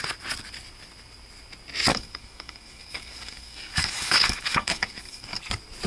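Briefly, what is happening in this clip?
Plastic DVD case and its paper inserts being handled: irregular rustling of paper and clicks and knocks of the plastic case.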